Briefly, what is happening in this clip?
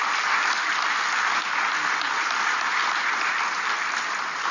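Audience applauding.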